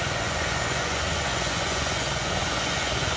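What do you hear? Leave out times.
Airbus H145 rescue helicopter running on the ground ahead of take-off: the steady whine of its twin turboshaft engines over the rush of the rotors.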